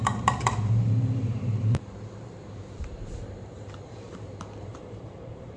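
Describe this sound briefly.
Slime being handled and mixed with a metal spoon in a plastic tub.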